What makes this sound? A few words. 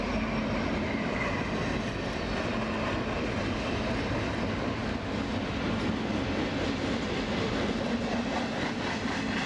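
train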